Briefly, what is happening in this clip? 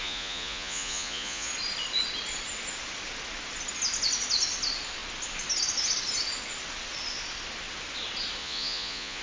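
Small birds chirping and twittering, many short high calls and quick trills one after another, over a faint steady hiss.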